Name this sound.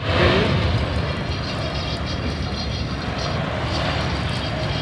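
engine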